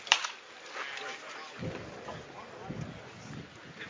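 A pitched baseball popping once into the catcher's leather mitt, a single sharp crack about a third of a second in. Indistinct voices and chatter from around the field follow.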